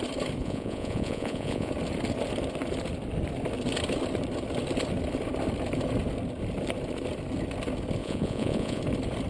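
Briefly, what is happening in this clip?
Trek Remedy mountain bike descending a rocky dirt trail at speed: tyres crunching over loose gravel and the bike rattling continuously over bumps and rocks.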